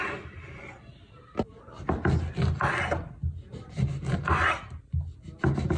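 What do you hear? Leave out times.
Kitchen knife slicing through oranges and knocking down onto a wooden cutting board: a series of separate cuts, each a short rasp of the blade through peel and flesh ending in a tap on the board, with short pauses between them.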